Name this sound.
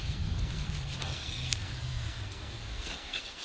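knife cutting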